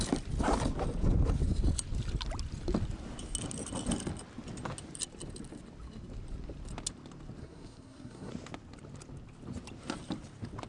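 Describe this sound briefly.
Handling noises aboard a small fishing boat: scattered clicks and knocks of gear.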